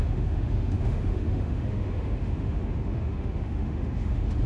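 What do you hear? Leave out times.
Steady low rumble of a vehicle driving at highway speed, heard from inside the cabin: engine and road noise.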